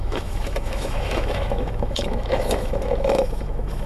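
Close-up eating sounds: chewing crispy fried fish with a few sharp clicks, then a sip through a straw near the end, over the steady low hum of the car's air conditioning.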